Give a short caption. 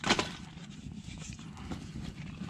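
Wood fire crackling and popping as split logs are stacked onto it, with sharp knocks of wood being set down.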